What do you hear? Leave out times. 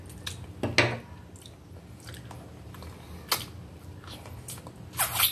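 A person sucking and gnawing meat off a bone from a stew, close to the microphone.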